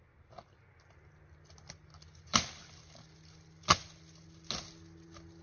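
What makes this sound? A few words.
knocks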